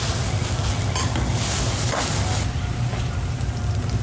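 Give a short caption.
Food sizzling on a flat steel teppan griddle as Hiroshima-style okonomiyaki and eggs fry, a steady hiss.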